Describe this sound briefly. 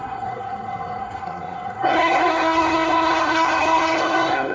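Union Pacific diesel freight locomotives sounding their air horns, a chord of several notes, in long blasts for grade crossings: two long blasts.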